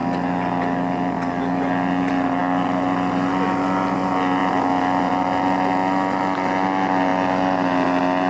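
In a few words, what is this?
RC plane engine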